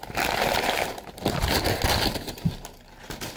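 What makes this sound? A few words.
paper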